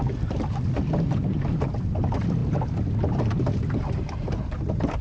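Small wooden fishing boat under way on choppy water: waves slapping and splashing against the hull over a steady low rumble.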